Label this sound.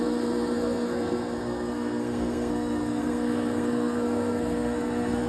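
grinder motor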